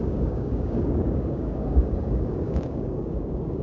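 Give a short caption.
Strong wind blowing and buffeting the microphone with a deep rumble.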